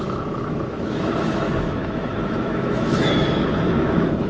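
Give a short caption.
Vehicle driving slowly over a rough grassy dirt track, heard from inside the cabin: a steady rumble of engine and tyres with light rattles.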